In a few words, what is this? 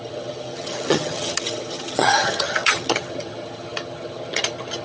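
electric screwdriver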